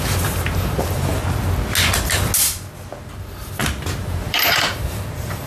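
Metal hand tools and sockets clinking and clanking as they are handled and set down: a cluster of sharp clanks about two seconds in, a single one near four seconds, and another cluster soon after, over a steady low hum.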